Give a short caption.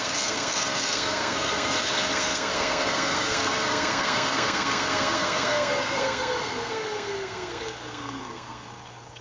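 Turning tool cutting a cast Alumilite resin blank spinning on a lathe: a steady scraping rasp over the whine of the lathe.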